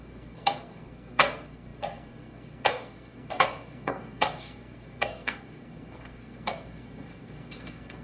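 Wooden chess pieces clacked down on a wooden board and the chess clock tapped in quick blitz play: about ten sharp knocks at irregular intervals, the loudest about one and a half seconds in and again near the middle, stopping well before the end.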